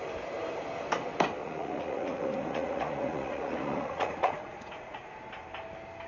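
Jōmō Electric Railway electric train running, with a faint traction-motor whine slowly rising in pitch. Wheels clack over rail joints in two quick pairs, one about a second in and another about four seconds in.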